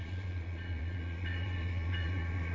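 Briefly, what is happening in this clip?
CN freight train approaching and passing: a diesel locomotive leads double-stacked intermodal cars.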